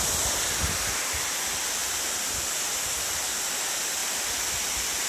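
Zengoro Falls, a waterfall with a 30-metre drop, pouring into its pool: a steady rushing noise that is strongest in the hiss.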